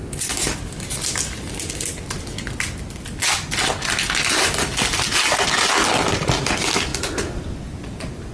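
Foil wrapper of a baseball card pack crinkling and crackling in the hands as it is opened, in a run of sharp, irregular crinkles that is busiest in the middle and dies away near the end.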